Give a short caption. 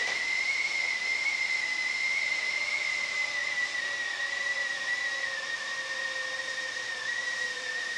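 Hankyu commuter train running along the track, heard from inside the front car.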